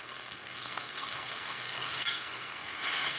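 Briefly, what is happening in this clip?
A beef burger patty sizzling in a cast-iron skillet over a wood fire.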